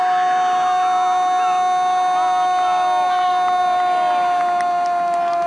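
A Brazilian football commentator's long, held goal shout, one unbroken "Gooool" on a single high note that sinks slightly in pitch.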